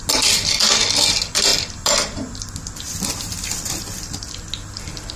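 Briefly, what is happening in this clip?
Dried black myrobalan fruits clattering onto a hot iron griddle and being moved about with a steel spoon, with several short bursts of hissing and sharp clicks.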